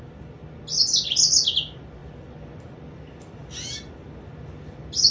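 Caged finches calling: two bursts of quick, high chirps, each note falling in pitch. The first burst comes about a second in and the second near the end, with a single softer chirp in between.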